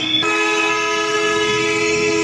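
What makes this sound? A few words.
vehicle horn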